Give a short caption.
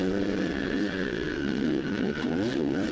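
Dirt bike engine running under way, its pitch rising and falling constantly as the throttle is opened and closed, with a few short knocks along the way.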